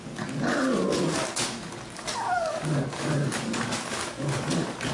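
A litter of 3.5-week-old Pyrenean Mastiff puppies playing: short yelps and growly whines, with one falling whine about two seconds in, over many small clicks and scuffles of paws on the floor.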